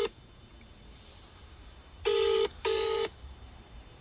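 Ringback tone of an outgoing call through a smartphone's speaker, in the British double-ring cadence: one buzz ends just after the start, then about two seconds later two short buzzes close together. A brief sharp sound comes right at the end, as the call connects.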